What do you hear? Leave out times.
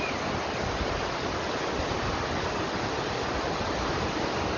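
Steady rushing of a mountain stream and waterfall, white water cascading over rocks.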